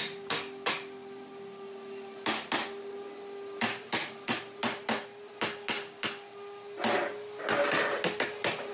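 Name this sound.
hammer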